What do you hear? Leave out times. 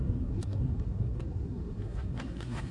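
Dry grass and weed stems crackling and rustling in short scattered snaps, over a steady low rumble on the handheld microphone.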